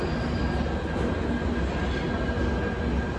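London Underground 1995 Stock Northern line train running alongside a station platform in a tunnel: a loud, steady rumble of wheels on rails and traction equipment.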